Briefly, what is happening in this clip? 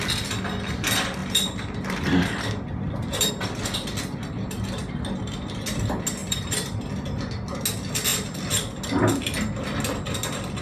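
Metal clamp parts, bolts and nuts clinking and clicking irregularly as a steel clamp is fitted by hand onto a metal support bar.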